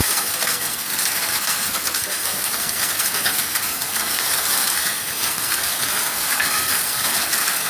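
Heavy wind-driven rain in a severe thunderstorm: a loud, steady hiss of pelting rain with no letup.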